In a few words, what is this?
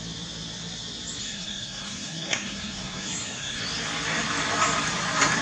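ambience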